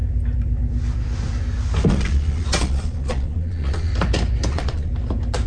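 Handling a plastic ski boot on a wooden workbench: one dull thump about two seconds in, then light clicks and knocks of the plastic shell being turned over in the hands, over a steady low hum.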